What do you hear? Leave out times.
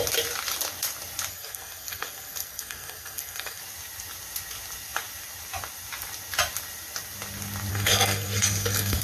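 Slices of Chinese New Year cake frying in oil in a wok, with a steady sizzle.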